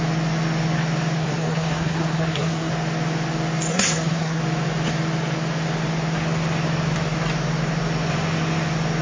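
A steady low machine hum, with a short hiss about three and a half seconds in.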